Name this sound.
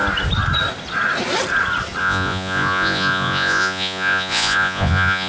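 bird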